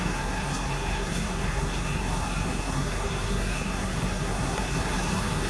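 Mitsubishi Canter's 4M50 4.9-litre four-cylinder turbo diesel idling steadily, heard from inside the cab, with two light clicks about half a second in.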